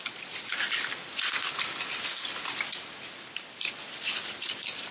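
Copy paper rustling and crinkling as a paper strip is woven over and under through slits in a folded sheet, with irregular crisp ticks.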